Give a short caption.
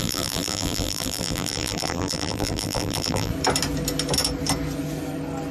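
Wood lathe running steadily while a 16 mm drill bit, fed from a Jacob's chuck in the tailstock, bores into the spinning Blackbutt blank, giving irregular crackling clicks as it cuts.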